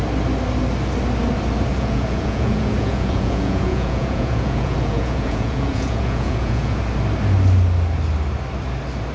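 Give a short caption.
Inside an MTR M-Train electric multiple-unit car running on the rails, its motor whine falling slowly in pitch as the train slows.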